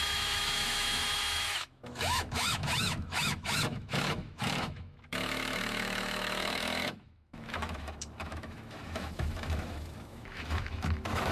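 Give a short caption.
Cordless drill driving screws into a wooden frame.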